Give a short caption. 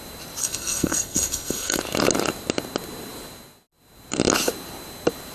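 Scattered rustling, knocking and clicking of an air rifle being handled and swung about.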